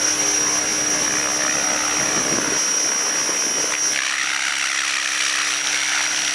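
Radio-controlled model helicopter heard close up: a steady high whine over the steady hum of its spinning rotor. The sound shifts about three and a half seconds in and stops abruptly near the end.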